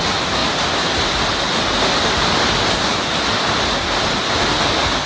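Hail and heavy rain pelting down in a dense, steady hiss of countless small impacts during a severe hailstorm. It cuts off abruptly at the end.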